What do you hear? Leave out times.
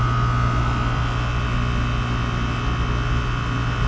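2015 Goodman GSZ14 heat pump outdoor unit running in its defrost cycle, giving a steady low hum with fainter steady higher tones above it.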